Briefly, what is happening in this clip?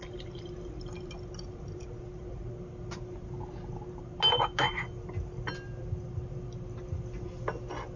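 Teaware clinking.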